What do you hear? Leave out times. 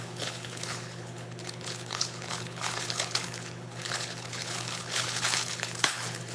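Plastic instant-noodle packet crinkling in irregular bursts as it is squeezed, twisted and pulled at to tear it open, over a steady low hum.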